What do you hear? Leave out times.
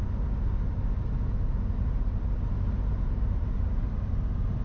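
Mercedes-Benz Actros truck being driven: a steady low rumble of engine and road noise at an even pace, with a faint steady whine above it.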